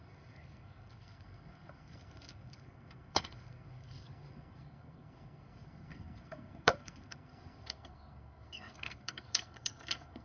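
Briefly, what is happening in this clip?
Hi-Lift farm jack being worked by its handle, its steel climbing pins clacking on the notched bar with each stroke as it presses a log against a splitting wedge.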